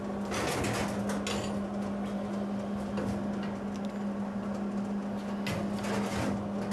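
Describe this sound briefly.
Wire-feed welder tacking steel.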